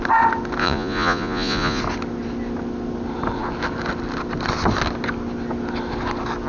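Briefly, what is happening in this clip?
Glossy pages of a recipe booklet being turned and handled: several short paper rustles and swishes.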